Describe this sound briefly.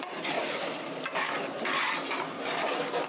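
A pan of vegetable curry is being stirred over the heat as fried cauliflower is mixed into the tomato gravy.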